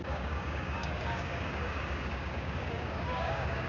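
Voices of several people talking and calling out at a distance, over a steady low rumble.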